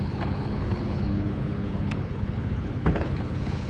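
Steady low rumble of road-vehicle noise, with a few faint clicks.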